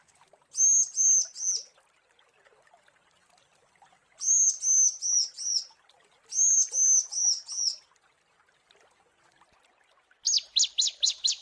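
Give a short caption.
Female ciblek (bar-winged prinia) calling to attract males.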